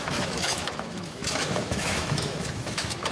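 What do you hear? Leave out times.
Table football game in play: irregular sharp clacks of the ball and plastic figures striking and rods knocking, over the steady murmur of a busy hall.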